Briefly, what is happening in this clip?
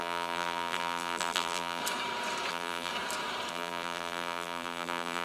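Hydraulic excavators running while handling broken breakwater rubble, with a steady engine and hydraulic whine.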